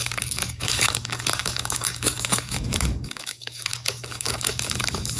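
Foil wrapper of a Pokémon trading card booster pack being torn open by hand, crinkling and crackling, with a brief lull a little past halfway.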